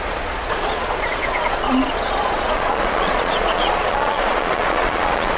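A flock of birds calling faintly in scattered short calls over a soft, steady wash of wind and water.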